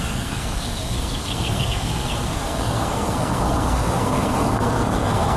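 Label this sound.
songbird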